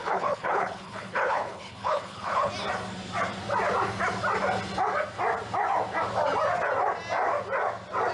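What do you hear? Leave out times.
Dogs barking continuously, many rapid overlapping barks with hardly a pause, over a faint steady low hum.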